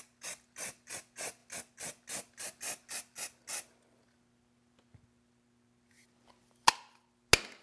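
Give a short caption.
Aerosol cans from a dye penetrant crack-testing kit.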